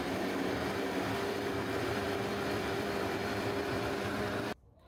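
Countertop blender running at full speed, puréeing onions, peppers, ginger, garlic and herbs into a thick paste: a loud, steady motor whir with a hum under it. It switches off abruptly near the end.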